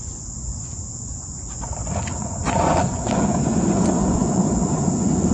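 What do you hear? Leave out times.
Steady, high-pitched drone of an insect chorus.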